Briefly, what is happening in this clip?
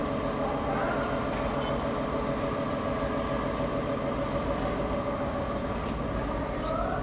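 Steady machinery hum with several held tones over a noisy background, unchanging throughout.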